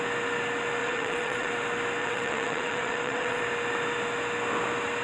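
Steady electrical hum: one constant mid-pitched tone over an even hiss.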